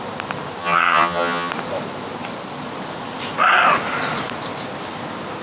Donzenac, Corrèze, France - brame de chevreuil
Un jeune chevreuil, par son brame matinal, cherche à attirer dans le pré 4 chèvres qui hésitent à quitter le couvert.